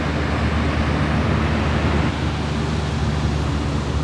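Steady rushing of water pouring through the gates of a river diversion dam, a constant noise with a low hum beneath it.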